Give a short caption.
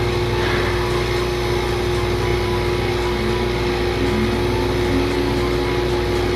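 Arc melting furnace running while its tungsten-electrode arc melts titanium in inert gas: a steady electrical hum and buzz with a held tone.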